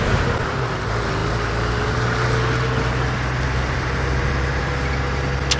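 Open game-drive vehicle driving along a dirt road: a steady engine drone with tyre and wind noise.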